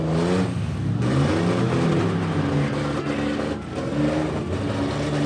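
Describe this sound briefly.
Several demolition-derby pickup truck engines revving hard, pitch climbing and falling again and again as the drivers push and ram each other.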